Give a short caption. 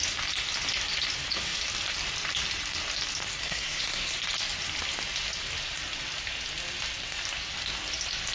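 Sliced onions sizzling and crackling in hot oil in a metal kadhai.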